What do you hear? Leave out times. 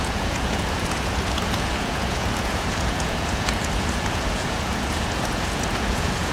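Steady rain outdoors: an even hiss with scattered light ticks of drops.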